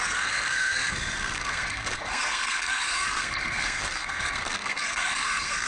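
Radio-controlled off-road buggy heard from on board, its motor whining and swooping up and down in pitch with the throttle. Several sharp knocks come from the chassis landing jumps and hitting bumps.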